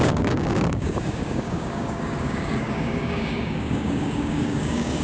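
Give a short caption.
Maruti Gypsy on the move, heard from inside: engine and road noise.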